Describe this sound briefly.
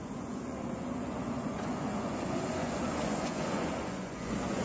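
JCB 3DX backhoe loader's diesel engine working under load as the front bucket pushes soil, its revs shifting up and down.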